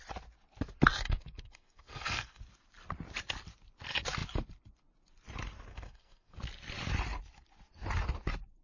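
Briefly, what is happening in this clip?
A wooden log scraping and grinding against a boulder.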